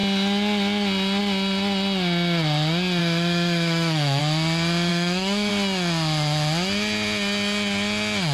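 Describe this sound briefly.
Big Stihl two-stroke chainsaw at full throttle cutting through a large oak trunk.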